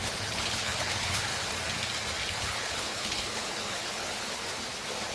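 H0-scale model trains running on the layout's track: a low motor hum under a steady hiss, with faint clicks of wheels over rail joints.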